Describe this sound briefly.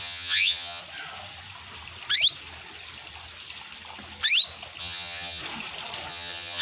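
Female canary calling.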